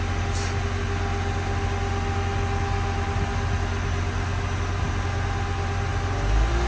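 Engine running at a steady speed, then revving up and getting louder about six and a half seconds in.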